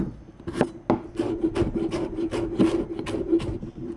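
Chef's knife chopping ginger on a cutting board: a few separate cuts, then from about a second in a quick run of chops, about five a second, as the ginger is minced.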